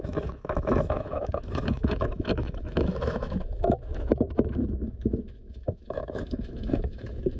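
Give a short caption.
Underwater sound picked up by a diver's camera: water rushing and gurgling against the housing, with irregular clicks and knocks from the diver's movement.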